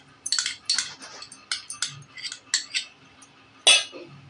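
A steel spoon clinking and tapping against a steel mixing bowl while paste is scooped in: a scattered series of light clinks, the loudest about four seconds in.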